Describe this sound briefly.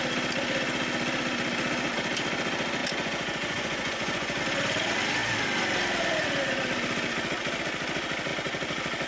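Zontes Tiger 125cc motorcycle's single-cylinder four-stroke engine idling in neutral.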